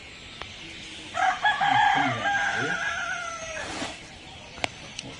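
Rooster crowing once, a single call of about two and a half seconds.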